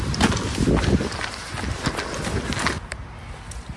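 Footsteps on a path and handling noise from a handheld camera carried at a brisk pace, over a low rumble, with faint voices.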